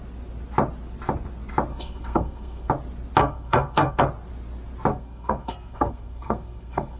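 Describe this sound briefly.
Crinkle-cut knife chopping raw purple potato on a cutting board.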